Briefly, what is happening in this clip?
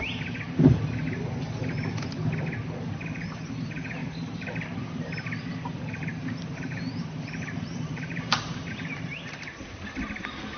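Forest ambience.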